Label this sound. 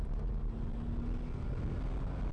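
car engine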